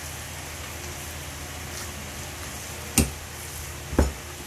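Hands kneading a chicken and tofu mixture in a metal bowl, with two sharp knocks about a second apart near the end, over a steady hiss.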